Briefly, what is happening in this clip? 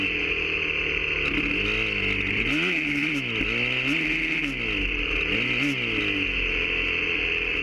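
Honda CRF250R's single-cylinder four-stroke engine being ridden off-road, its revs rising and falling again and again as the throttle is opened and shut.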